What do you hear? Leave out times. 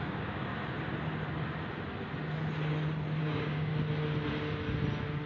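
Passenger train running hard, its wheels on the rails and the rushing wind loud through an open carriage window, while the brakes are being applied.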